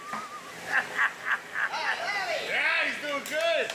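Men whooping and laughing: a run of short laughs about a second in, then several rising-and-falling whoops near the end.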